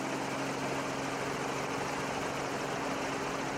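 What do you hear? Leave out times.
Steady engine drone at speed over a rushing noise, holding one pitch.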